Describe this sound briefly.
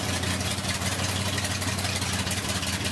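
Dirt-track race car's engine heard from inside the cockpit, running at part throttle with its pitch rising and falling.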